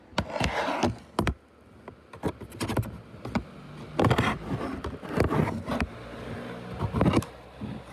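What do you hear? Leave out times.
Irregular rubbing, bumping and knocking from the recording device being handled and moved about, close to its microphone, with a faint low hum underneath.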